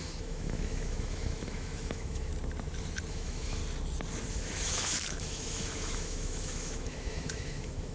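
Boat engine running steadily: a low rumble with a constant hum, under wind noise on the microphone. A brief gust of hiss comes about five seconds in, and there are a few faint clicks.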